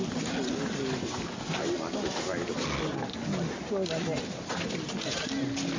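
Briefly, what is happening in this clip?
Indistinct chatter of several people talking at once, with scattered small clicks.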